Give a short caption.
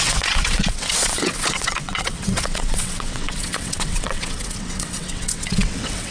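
Bow saw cutting through a round wooden pole.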